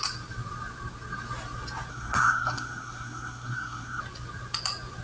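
Three faint, sharp clicks, the loudest about two and a half seconds in, over near-silent room tone with a faint steady hum.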